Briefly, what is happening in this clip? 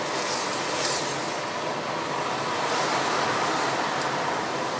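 Steady road and engine noise of a moving car, heard from inside the cabin, with a faint steady whine.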